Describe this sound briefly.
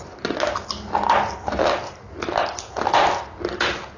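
Thick red slate pencil being bitten and chewed close to the mouth.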